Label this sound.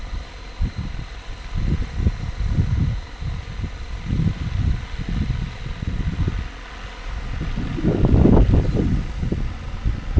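wind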